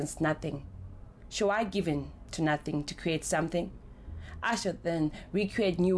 The Book Cafe, Harare, Zimbabwe - Barbra Breeze Anderson - Sorrow...
19 October 2012, ~17:00